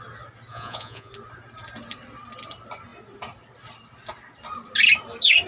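Budgerigars chirping: faint, scattered short chirps, then two loud calls in quick succession near the end.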